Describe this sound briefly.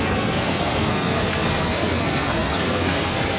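Steady rushing of a river running high and fast after heavy rain upstream, an even unbroken roar of water.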